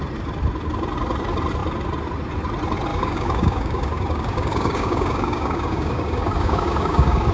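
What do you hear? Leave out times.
Slow-moving test train passing, wheels clicking now and then over the rail, with the diesel engine of the class 37 locomotive propelling it at the rear growing steadily louder as it draws near.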